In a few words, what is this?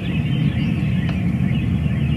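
birds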